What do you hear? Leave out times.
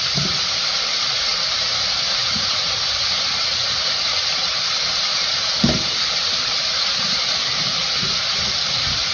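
Flour-coated chicken livers deep-frying in hot oil in a cast-iron Dutch oven, a steady sizzle.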